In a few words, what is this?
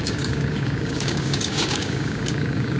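background hum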